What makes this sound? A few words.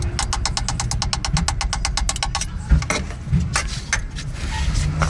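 clicking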